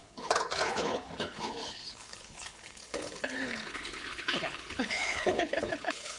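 Tofu frying in hot oil in a lidded cast-iron skillet, sizzling with many sharp pops of spitting oil. About two and a half seconds in, high wordless whining cries that bend up and down join in for around three seconds.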